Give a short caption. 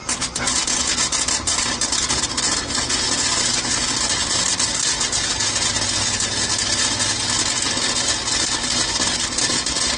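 Welding arc crackling steadily on sheet-steel body panel, with sharper pops scattered through it, as a patch is welded in.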